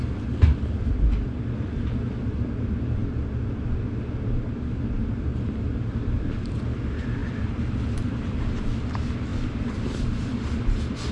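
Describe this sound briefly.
Carpet extraction machine's vacuum running steadily, drawing suction through a hose and a clear plastic extraction tool resting on wet carpet, with scattered faint ticks and crackles.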